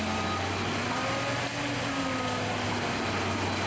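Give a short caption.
Diesel engine of a Bandit 3500TK tracked stump grinder running steadily at speed.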